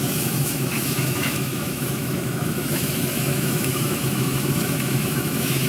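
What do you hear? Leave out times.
Wagyu strip loin slices searing on a griddle plate at about 235 °C, sizzling steadily.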